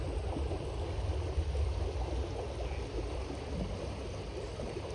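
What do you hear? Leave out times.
Shallow creek running steadily over rocks and stones: a continuous rushing water sound.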